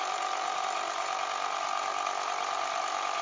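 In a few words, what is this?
toy motor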